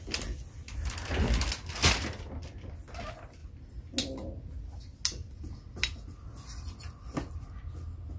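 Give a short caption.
Paper covering the floor crinkling and rustling in a few irregular bursts, with scattered light clicks and taps.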